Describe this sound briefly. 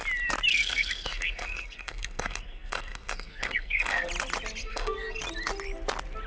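Crickets chirring steadily as a night ambience.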